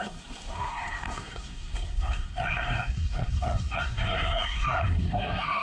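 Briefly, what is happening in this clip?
A pack of beagles baying while running a rabbit. First comes a quick string of single short barks.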